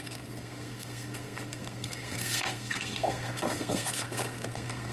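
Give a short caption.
Hands handling paper washi-tape strips on a paper planner page: soft rustles and crinkles as the strips are peeled and pressed down, with scattered light taps and clicks coming and going. A faint steady low hum runs underneath.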